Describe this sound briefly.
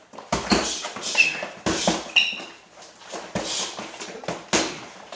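Boxing gloves landing in quick, irregular clusters of punches during sparring, mixed with short high squeaks of sneakers on the gym floor as the boxers move.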